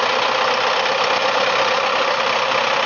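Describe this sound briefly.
Zetor 9641 tractor's four-cylinder diesel engine running steadily under load while pulling a four-furrow plough through the soil.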